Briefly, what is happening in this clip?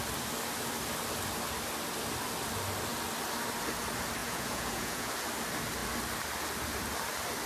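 Heavy downpour falling steadily, an even hiss of rain with no breaks.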